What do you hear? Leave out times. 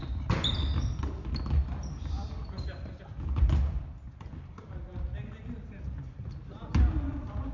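Basketball dribbled on a hardwood gym floor.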